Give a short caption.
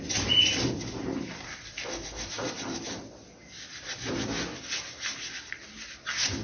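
Steel wool (Bombril) scrubbing the greasy metal top of a gas stove in rasping back-and-forth strokes, working off grease softened by an ammonia degreaser.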